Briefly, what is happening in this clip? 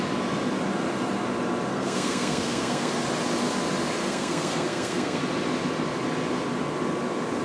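Gas burner of a rotisserie BBQ smoker firing with a steady rushing hiss, over a faint steady hum.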